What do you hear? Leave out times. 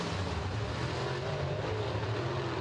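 UMP Modified dirt-track race cars running at speed in a pack, their V8 engines loud and continuous, pitch rising and falling as they accelerate and back off.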